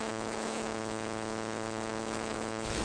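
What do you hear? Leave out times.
Model airplane's motor and propeller running at a steady pitch, heard from the aircraft's onboard camera, dropping out briefly a few times.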